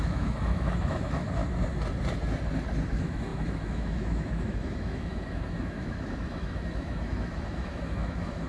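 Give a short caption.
Freight train cars, mostly tank cars and covered hoppers, rolling steadily past: a continuous low rumble of steel wheels on the rails.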